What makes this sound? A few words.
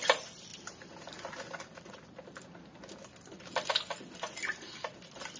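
bells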